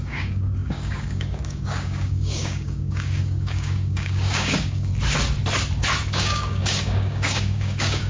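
Stiff hand brush sweeping sawdust off a freshly sawn slab in quick strokes, about two a second, louder from about four and a half seconds in, over a low steady hum.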